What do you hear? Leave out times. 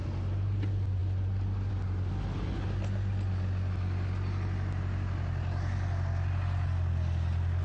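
Case 580M backhoe loader's diesel engine running under work, steady and loud.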